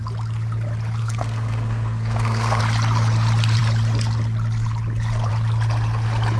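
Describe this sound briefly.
Water trickling and lapping around a kayak.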